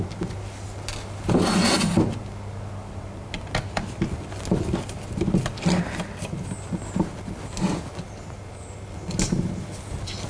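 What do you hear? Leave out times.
A screwdriver turning out the small screws that hold the top cover of a Nexcell lithium hybrid battery blade: scattered light clicks, taps and scrapes.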